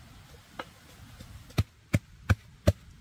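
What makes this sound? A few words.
chopping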